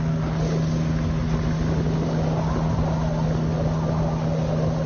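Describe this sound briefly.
Small open boat's motor running steadily under way, a constant drone, with wind and water noise.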